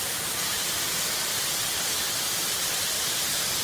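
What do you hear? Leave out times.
A waterfall's steady rush of falling water, even and unbroken.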